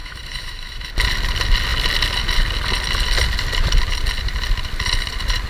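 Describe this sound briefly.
Honda motor scooter being ridden over a rough dirt track, its small engine running under wind and road noise.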